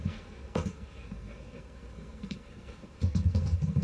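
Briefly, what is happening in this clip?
Typing on a computer keyboard.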